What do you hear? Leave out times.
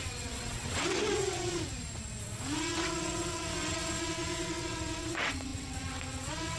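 Small toy quadcopter drone's motors and propellers whining, the pitch dipping and climbing again several times with throttle changes. Three sharp knocks.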